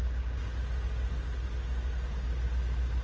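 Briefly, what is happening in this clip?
Diesel semi-truck engine running with a steady low rumble.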